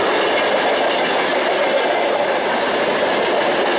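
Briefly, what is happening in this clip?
A loaded freight train of tank cars and boxcars, behind a VL10U electric locomotive, rolling past at speed: a dense, steady noise of wheels on rails.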